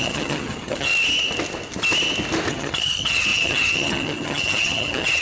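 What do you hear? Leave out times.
Fireworks going off in a dense, continuous crackle of many bangs and pops.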